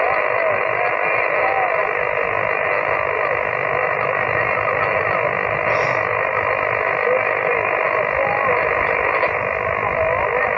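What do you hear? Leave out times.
Portable HF transceiver's speaker receiving single-sideband on 40 m: a steady, narrow-band hiss of band noise and interference, with a weak, distorted voice of the answering station buried in it. The hiss cuts in abruptly as the operator stops transmitting. He blames the heavy interference on a high-voltage power line just below.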